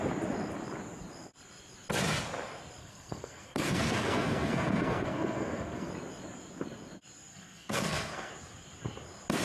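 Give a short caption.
Consumer canister shells from a Shogun 44 Magnum kit fired one after another from a mortar tube. Each shot is a sharp launch report.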